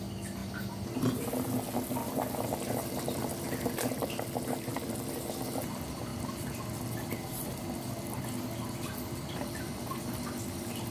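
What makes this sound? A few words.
cleaver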